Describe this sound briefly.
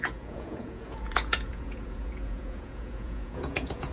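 Kitchen prep sounds: scattered knocks and scrapes as zucchini and carrot are julienned and mixed with egg in a bowl.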